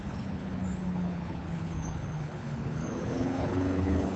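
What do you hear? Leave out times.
Loud vehicle noise with a low, engine-like drone.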